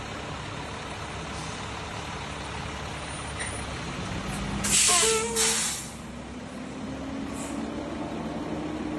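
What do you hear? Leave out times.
Truck engine running steadily.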